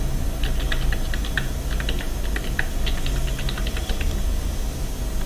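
Computer keyboard keys clicking in a quick, irregular run as an email address is typed, stopping about three seconds in. A low steady hum lies underneath.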